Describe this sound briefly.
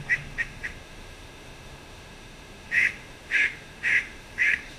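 Hen-mallard quacks blown close by on a duck call: a run of seven quacks that fade and come quicker.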